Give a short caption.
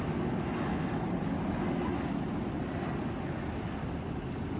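Rear-engined regional jet flying past low on landing approach.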